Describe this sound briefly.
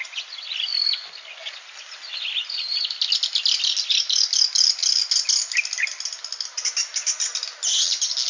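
Birds calling.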